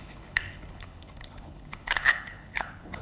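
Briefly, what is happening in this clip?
Small metal clicks and taps of a multiplier reel's side plate being fitted back onto the frame by hand.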